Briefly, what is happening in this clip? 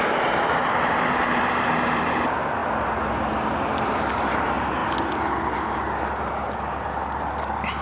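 Road traffic: cars passing at speed.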